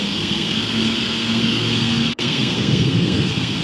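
Steady outdoor noise through a police body camera's microphone: a low rumble with hiss. The sound drops out briefly a little past the middle.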